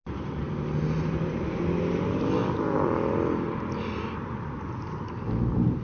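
An engine running steadily, its pitch rising a little and falling again around the middle, with a brief hiss near the end.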